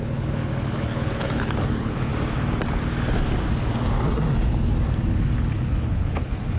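Motor scooter running as it rides over cobblestones: a steady engine hum under a rumble from the paving, a little louder from about halfway through.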